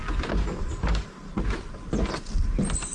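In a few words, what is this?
footsteps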